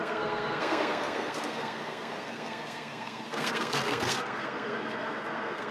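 Serrated bread knife sawing through the crust of a baked bagel: a short crackly rasp a little past the middle, over a steady background hum.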